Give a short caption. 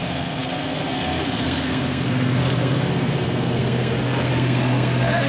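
Motorboat engine running steadily while towing a hydrofoil rider, with wind and water noise; the engine note shifts abruptly a couple of times.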